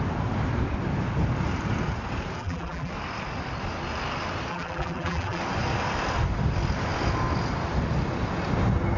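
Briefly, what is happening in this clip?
Jet noise from a Kawasaki P-1 patrol aircraft's four turbofan engines as it flies low with gear down, a steady rushing sound.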